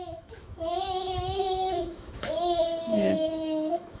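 A young child singing in a singsong voice, holding long drawn-out notes of about a second each, the last one lower.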